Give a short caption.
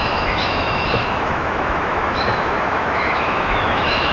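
Outdoor woodland sound: small birds calling and singing over and over above a steady rushing noise.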